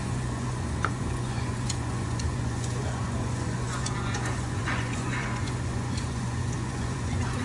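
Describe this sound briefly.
Sliced meat sizzling on a Korean barbecue tabletop grill, with scattered clicks of metal tongs turning it, over a steady low hum.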